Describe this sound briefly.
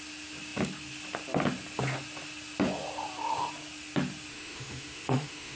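Hands working homemade slime in a plastic bowl.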